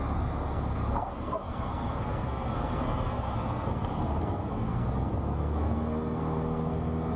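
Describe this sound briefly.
Cessna 152's four-cylinder Lycoming engine and propeller heard from inside the cabin during the takeoff roll and climb-out, a loud, steady drone.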